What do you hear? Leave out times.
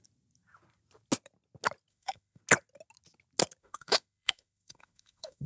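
Mouth noises of someone eating chocolate pudding right up against a microphone.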